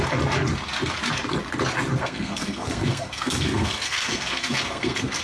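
Puppy eating dry kibble from a metal bowl: rapid, uneven crunching and chomping.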